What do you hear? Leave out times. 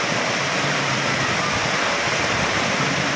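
Heavy rain pouring down steadily, a constant hiss of falling water with no letup.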